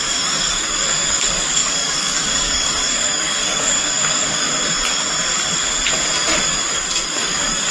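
Steady high-pitched drone of insects calling, with a few short sharp clicks, the loudest about a second in.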